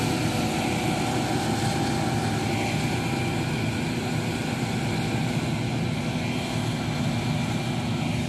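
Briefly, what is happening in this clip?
Combine harvester running steadily under load, its Slavyanka UAS two-drum stripper header stripping standing wheat; a loud, even machine noise with a steady engine hum.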